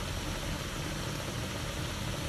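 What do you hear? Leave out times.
Pork tocino simmering in its marinade and water in an aluminium wok on a gas stove: a steady bubbling hiss with a low rumble underneath. This is the stage where the water is boiled off before the meat fries in its own fat.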